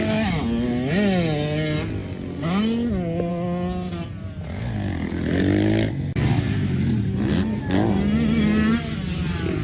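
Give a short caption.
85cc two-stroke motocross bike ridden hard, its engine revving up and dropping back again and again as it shifts through the gears.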